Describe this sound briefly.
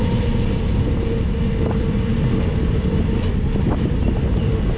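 Wind rushing over the microphone of a bike-mounted camera while riding on asphalt.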